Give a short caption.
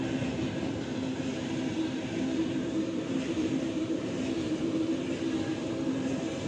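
VL8 eight-axle electric locomotive sounding its horn as it approaches.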